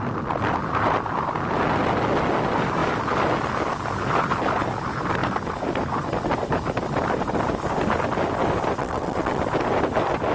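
Wind buffeting the microphone of a camera moving along the road with a group of road cyclists: a loud, steady rushing rumble with constant gusty flutters.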